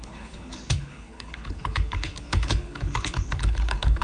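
Computer keyboard typing: a run of irregular key clicks as a word is typed.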